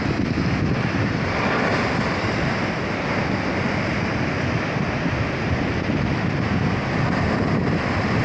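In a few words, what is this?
ocean waves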